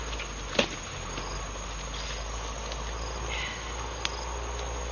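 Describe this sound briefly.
Insects chirring in one steady, unbroken high-pitched tone, with a few scattered sharp clicks and knocks over it.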